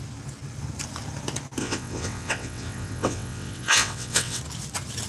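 Light clicks and taps of a plastic glitter shaker jar and gloved hands at a work table. A sharper knock comes about three and a half seconds in, and a second smaller one just after. A low steady hum runs underneath.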